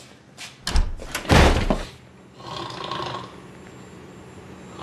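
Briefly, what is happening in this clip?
A door shuts with two heavy thumps.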